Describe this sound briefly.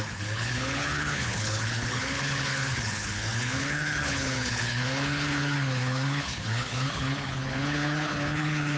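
1975 Arctic Cat Panther 440 snowmobile's two-stroke engine running under way through deep snow.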